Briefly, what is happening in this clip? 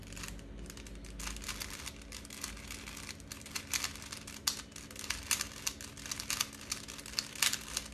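A 3x3 Rubik's Cube being turned by hand: its plastic layers click and clack in quick runs of twists.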